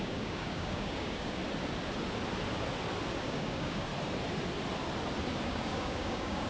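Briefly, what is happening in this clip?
Waterfall and rapids on the Gooseberry River rushing: a steady, loud wash of water noise.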